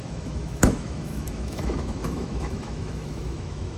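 Steady low rumble of store background noise, with one sharp knock about a second in.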